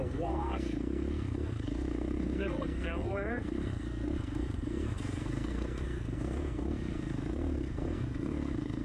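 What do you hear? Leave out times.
2019 KTM 450 dirt bike's single-cylinder four-stroke engine running under a rider's throttle on rocky single track, its revs rising and falling, with clatter from the ground.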